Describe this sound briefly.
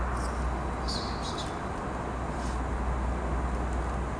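Steady cabin noise of an Airbus A320 in flight: a low, even rumble of the jet engines and airflow heard from inside the cabin over the wing, with faint light ticks now and then.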